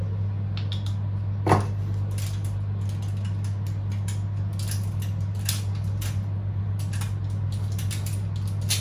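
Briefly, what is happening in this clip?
Scattered clinks and knocks of kitchen utensils and dishes being handled.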